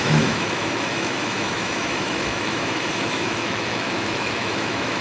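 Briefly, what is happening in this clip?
Steady mechanical hum from the tile-placing assembly robot and its equipment while the arm moves.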